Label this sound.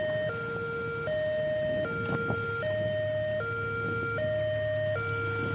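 level crossing alarm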